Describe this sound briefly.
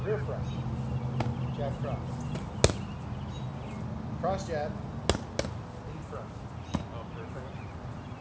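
Punches smacking into padded focus mitts, about seven sharp hits at irregular intervals.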